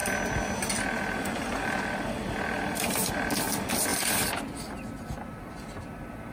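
Kyocera ECOSYS M2540dw laser printer running faintly as it prints a status page to test the newly installed fuser assembly, with a tone repeating about every 0.8 seconds. A few clicks come about three to four seconds in, then the machine goes quieter.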